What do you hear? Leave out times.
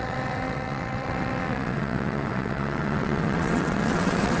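Electric motor and propeller of an MS Composit Swift 2 RC flying wing, heard from an onboard camera: a steady whine whose pitch steps up and back down several times with the throttle.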